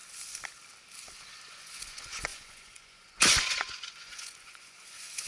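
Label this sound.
shotgun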